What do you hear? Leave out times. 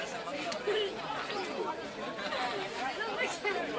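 Many overlapping voices in indistinct chatter and calls, with no clear words, from rugby players at a scrum and spectators along the sideline.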